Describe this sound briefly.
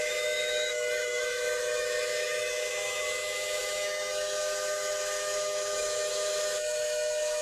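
Many steam whistles on miniature and full-size steam traction engines, all blown at once in one long, loud chorus of several steady pitches.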